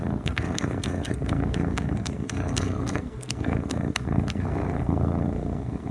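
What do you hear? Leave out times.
Ragdoll kitten purring steadily while suckling on a cloth.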